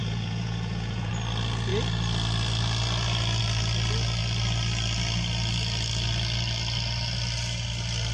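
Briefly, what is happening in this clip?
Farm tractor's diesel engine running steadily under load as it pulls a seed drill through ploughed soil, with a hiss and rattle over the engine note.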